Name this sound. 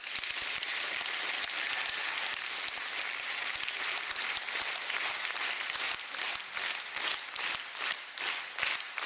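audience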